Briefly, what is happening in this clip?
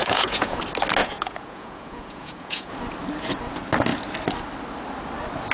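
Irregular clicks and light knocks from hands handling a Singer 222K Featherweight sewing machine, its metal parts being moved and tapped.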